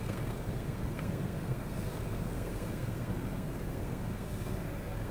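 Steady low rumble of a car's engine and running gear heard from inside the cabin while it waits or creeps forward in a queue.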